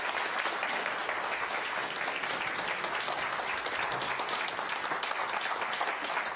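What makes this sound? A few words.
audience applause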